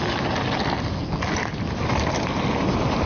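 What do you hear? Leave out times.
Downhill mountain bike ridden fast over a rough trail: a steady rolling rattle of tyres and frame, with frequent sharp clicks and knocks, mixed with wind buffeting the action camera's microphone.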